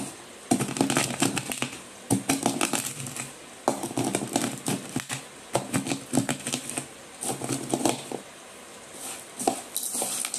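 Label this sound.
slate crushing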